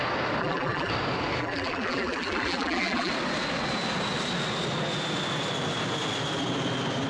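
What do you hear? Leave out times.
Boeing B-52 Stratofortress's eight Pratt & Whitney TF33 turbofans at takeoff power as the bomber climbs out past and away.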